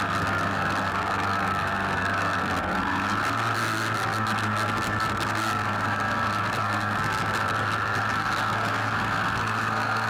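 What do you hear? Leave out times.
Motor scooter engine running steadily at cruising speed, heard from on board with wind and road noise.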